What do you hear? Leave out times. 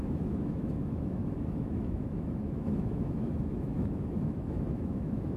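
Jet airliner at takeoff power, heard from inside the passenger cabin as a steady low rumble of engine and airflow noise.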